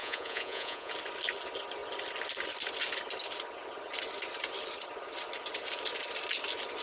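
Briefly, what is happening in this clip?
Light, irregular clicks, taps and rustles of hands handling and pressing together the pieces of a 3D puzzle model, over a faint steady hum.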